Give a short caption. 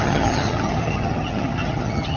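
Steady low rumble of background traffic.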